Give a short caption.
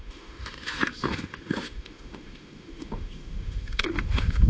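Handling noise from a plastic Nalgene water bottle being got out and opened: scattered clicks and rustles.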